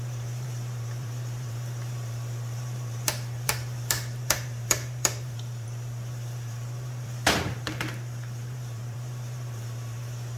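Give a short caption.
Hammer tapping a small roll pin punch to drive the stop pin into the bar-oil adjusting screw of a Stihl MS 661 chainsaw, so the oiler can be turned up further.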